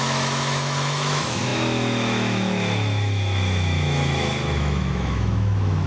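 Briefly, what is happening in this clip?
Turbocharged 5.3L Vortec V8 running steadily in gear on a chassis dyno.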